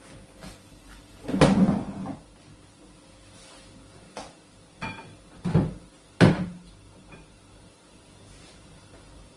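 Kitchen clatter: about half a dozen knocks and clanks as cookware is handled at the stove and counter, the loudest about one and a half seconds in and again near the end, one of them with a brief metallic ring.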